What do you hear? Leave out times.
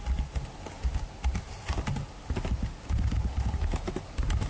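Computer keyboard typing.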